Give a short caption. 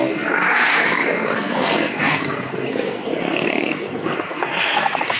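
Several small motorcycles' engines revving as the bikes ride past one after another, the pitch rising and falling with each pass.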